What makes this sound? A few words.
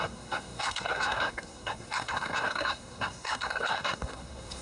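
parrot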